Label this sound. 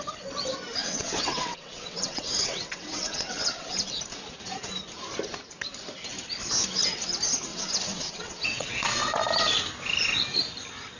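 knife peeling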